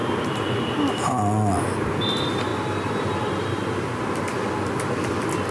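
A man's drawn-out hesitant "aah" about half a second in, then steady microphone hiss, with a few faint computer keyboard clicks near the end as a word is typed into a search box.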